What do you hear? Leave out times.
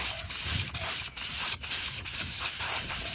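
Aerosol spray-paint can spraying, probably paint going onto the new oil pan.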